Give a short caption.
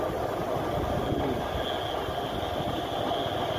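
A vehicle driving along a road: a steady rumble of engine and road noise.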